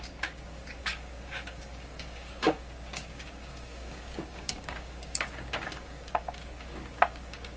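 Irregular light clicks and taps as a plug-in voltage tester and its test leads are handled on a workbench, over a low steady hum.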